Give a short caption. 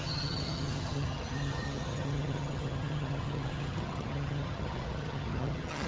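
Taichung MRT Green Line metro train standing at the platform with its doors open, its equipment humming steadily.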